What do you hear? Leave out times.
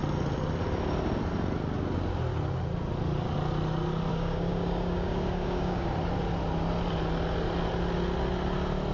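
Suzuki Raider 150's single-cylinder engine running while riding in traffic, its note rising and falling with the throttle.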